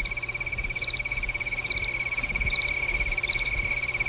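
Night chorus of calling insects: a steady, fast-pulsed high trill with a second, higher chirping call repeating about twice a second over it.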